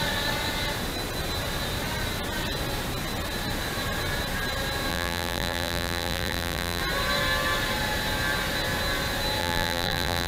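Blade Nano QX micro quadcopter's four small brushed motors and propellers whirring faintly and steadily in indoor flight, the whine shifting in pitch about seven seconds in as the throttle changes.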